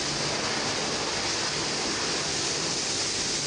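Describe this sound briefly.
High-pressure water jet from a pressure washer spraying a car, a steady hiss.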